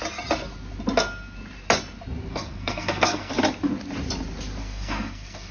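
Plastic basket drawer of an air fryer being worked by its handle, with a run of irregular clicks and knocks, the sharpest about one and two seconds in.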